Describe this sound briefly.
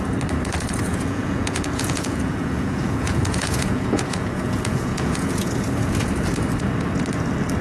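A road vehicle driving along, heard from inside the cabin as a steady low engine and road noise.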